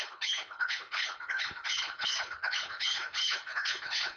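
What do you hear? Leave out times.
Chukar partridge calling.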